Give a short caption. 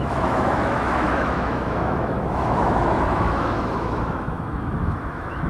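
Steam locomotive approaching under power with a train.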